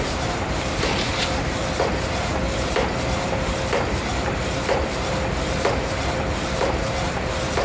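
Epson Stylus Photo 1400 inkjet printer printing on DTF film: a click about once a second as the print head carriage sweeps back and forth, over a faint steady hum.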